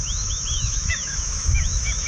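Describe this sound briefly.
Birds calling at dusk over a river, many short chirps and calls throughout, over a steady high-pitched whine. Scattered low knocks and bumps from the kayak and paddle.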